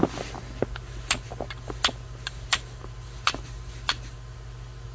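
Flint and steel striking: a steel striker hit sharply against a piece of flint five times, about two-thirds of a second apart, with a few lighter taps between, to throw sparks onto char cloth held on the stone.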